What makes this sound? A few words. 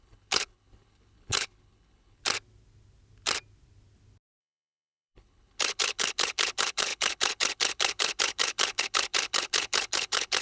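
camera shutter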